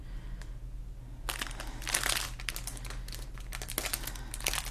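Clear plastic bags of diamond-painting drills crinkling as they are handled and fingered through. The crinkling starts about one and a half seconds in, in irregular bursts.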